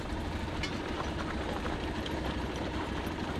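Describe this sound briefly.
Motorcycle engine running steadily as the bike rides over a rough, stony dirt trail.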